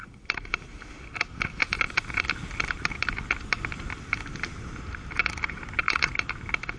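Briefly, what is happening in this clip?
Snowboard sliding down hard-packed snow.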